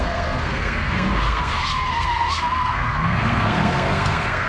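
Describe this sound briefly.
Car engines revving up and down again and again over the steady screech of spinning tyres during burnouts and donuts.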